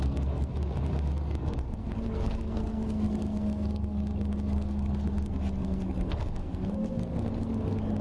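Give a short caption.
Scania OmniCity single-deck bus's engine and drivetrain running as the bus drives along, heard from inside the passenger saloon.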